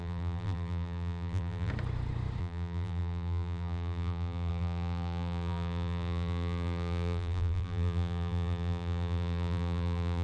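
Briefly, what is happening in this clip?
Motorcycle engine accelerating up through the gears.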